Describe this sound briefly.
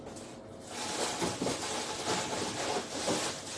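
Kitchen sounds.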